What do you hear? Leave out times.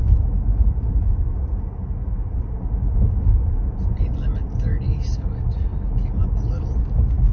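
Steady low road and tyre rumble heard inside a Tesla's cabin as it drives along a town street, with no engine note. A few short hissy bursts come and go over it.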